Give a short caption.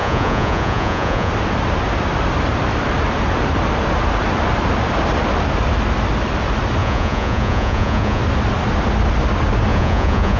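Steady rushing of a shallow stream running over stones, with no distinct events.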